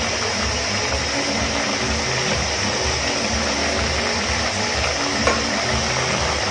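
Sliced potatoes deep-frying in hot oil in an aluminium pot: a steady bubbling sizzle while a metal spoon stirs through them, with a single light tap a little before five and a half seconds in. The potatoes are nearly done, crisping on the outside.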